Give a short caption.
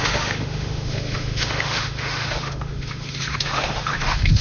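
Hands sloshing through shallow muddy water, groping for fish in the mud, with many small irregular splashes and trickles.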